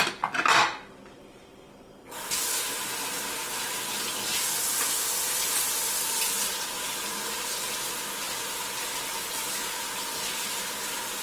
Av. Samuel Martins - Vila Arens II, Jundiaí - SP, 13202-251, Brasil - Dish washing at home
Dish washing on a sunday afternoon, quietly and alone at home. Water sound, sink sound, plates, silverware being handled and scrubbed, humming of the refrigerator, a little bit of footsteps towards the end. Recorded with Zoom H5 XYH-5 capsules.